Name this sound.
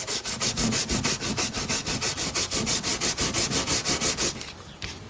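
ink pad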